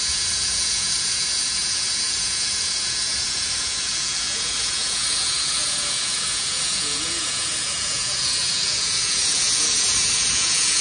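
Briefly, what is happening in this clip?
Hồng Ký HKCUT60 plasma cutter's torch cutting through metal plate.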